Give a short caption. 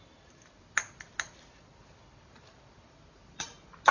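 Sharp clicks and knocks from hand work at the ground among cut branches.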